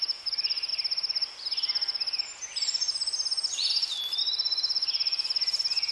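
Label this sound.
cricket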